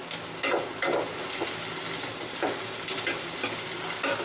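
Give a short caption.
Ginger and onion sizzling in hot oil in an aluminium pot, with a wooden spatula stirring them and knocking against the pot frequently and irregularly.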